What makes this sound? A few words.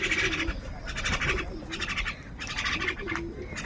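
crow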